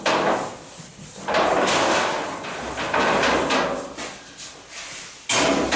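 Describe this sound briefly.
Pieces of pan de muerto dough being cut, slapped and rounded by hand on a floured steel worktable.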